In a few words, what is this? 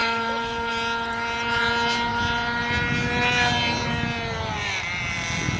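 model plane engine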